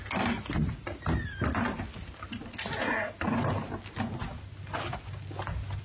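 Footsteps on wooden floorboards: irregular knocks and clunks over a low steady hum, with a short squeak about a second in.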